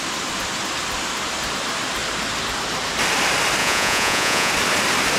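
Rushing water of the Tumpak Sewu waterfall and the stream running down its trail: a steady rush that suddenly turns louder and brighter about two and a half seconds in.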